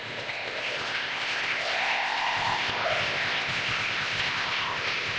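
Congregation applauding, building up gently over the first couple of seconds and then holding steady.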